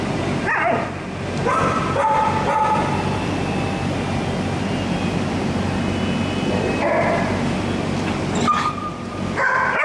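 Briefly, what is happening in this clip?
Dogs play-fighting, giving short high-pitched yelps and whines in bunches, over a steady background hum.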